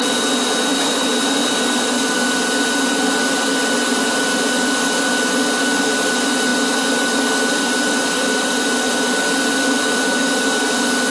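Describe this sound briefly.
Industrial drum vacuum running steadily under suction: a constant rushing hum with a thin, steady whine above it, unchanged throughout.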